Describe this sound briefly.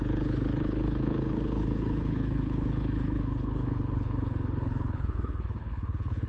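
Dirt bike engine running as it is ridden along a trail, the revs rising and falling.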